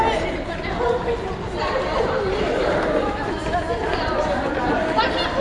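Many schoolchildren talking at once in a gymnasium: a steady hubbub of overlapping voices as they jog.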